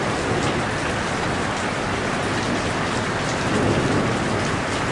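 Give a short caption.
Heavy rain pattering steadily on a roof.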